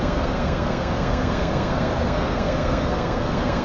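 Steady cabin noise on the flight deck of a Boeing 737-800 in descent: an even rush of airflow and engine noise with no change in level.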